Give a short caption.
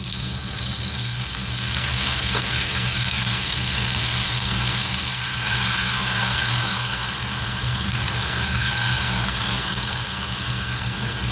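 Meat-wrapped asparagus and carrot rolls frying in oil in a non-stick pan.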